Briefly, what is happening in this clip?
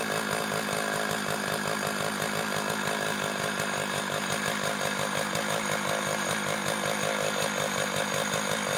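Stihl chainsaw ripping a log lengthwise into lumber.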